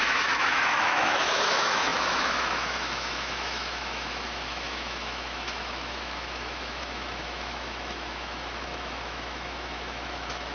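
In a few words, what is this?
car tyres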